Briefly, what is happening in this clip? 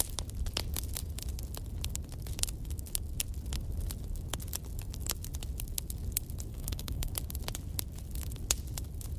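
Wood fire in a fireplace crackling: frequent irregular sharp pops and snaps over a steady low rumble.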